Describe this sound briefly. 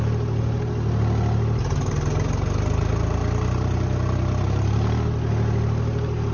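Engine running steadily with a deep, even throb.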